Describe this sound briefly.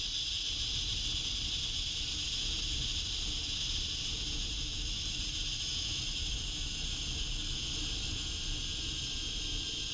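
Zip-line trolley pulleys running along the steel cable.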